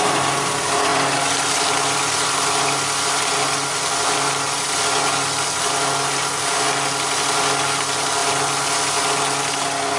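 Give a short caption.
Chili coarse-crushing machine running steadily: a constant motor hum under the noisy rush of dried chili being crushed and falling from the steel discharge chute.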